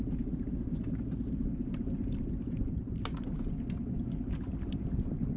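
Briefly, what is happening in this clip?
Small fishing boat's engine running steadily, a continuous low drone, with a few light clicks over it.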